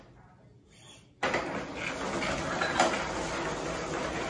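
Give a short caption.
Drive motors of a 3D-printed Chopper droid whirring steadily as it turns in place.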